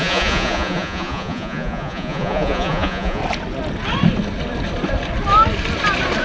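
Wind rumbling on the microphone, with distant voices calling out over the water and two short sharp thumps, one right at the start and one about halfway through.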